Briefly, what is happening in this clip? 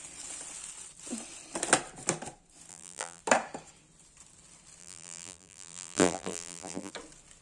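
Chopped vegetables knocked and scraped off a plastic cutting board into a food chopper's bowl, with repeated short clatters.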